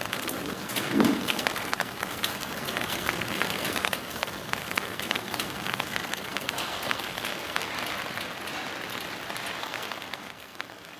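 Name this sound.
rain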